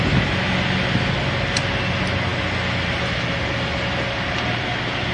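Steady low drone of an idling engine, with a couple of faint clicks about one and a half seconds in.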